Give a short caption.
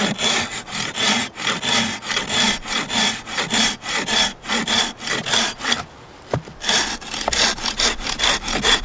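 Stedi folding pruning saw cutting through a small aspen log in steady back-and-forth strokes.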